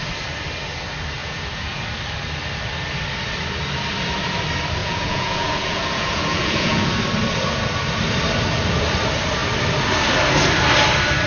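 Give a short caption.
Jet airliner passing by.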